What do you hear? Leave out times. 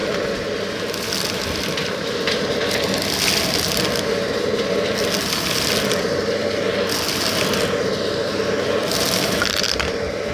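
Cordless stick vacuum running steadily as its nozzle sucks up small shells, beads, sequins and coins.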